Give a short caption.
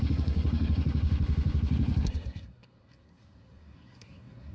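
Honda Rancher 420 ATV's single-cylinder engine idling through an aftermarket FMF exhaust, with a steady, deep, throaty pulse that is not really that loud.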